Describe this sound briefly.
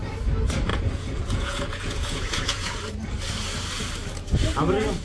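Repeated scraping and rubbing strokes, a rough hand-worked sound like rasping or sanding.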